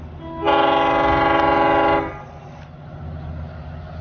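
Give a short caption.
Long Island Rail Road diesel locomotive's five-chime Nathan K5 air horn sounding the grade-crossing signal, long, long, short, long, over the low drone of the passing train.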